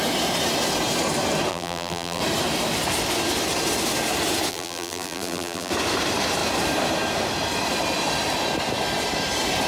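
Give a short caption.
Freight train cars rolling steadily past, wheels clicking over the rail joints in a continuous rumble.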